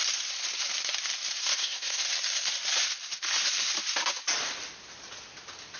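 Plastic packaging wrap crinkling and tearing as it is pulled off a new bicycle frame, a rapid run of small crackles that dies away about four and a half seconds in.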